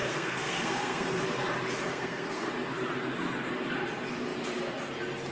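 Water hissing and running in the restroom plumbing after a flush, a steady rush that slowly tapers off.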